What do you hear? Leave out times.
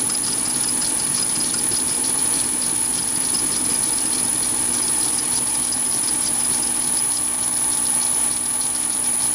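Chinese mini lathe running a 10 mm four-flute end mill that is milling a slot in brass bar: a steady motor and gear hum with a high whine.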